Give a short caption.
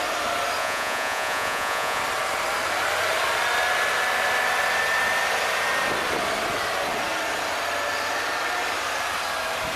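Ford 5.8-litre EFI V8 idling, heard up close in the open engine bay.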